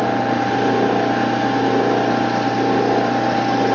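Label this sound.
milling machine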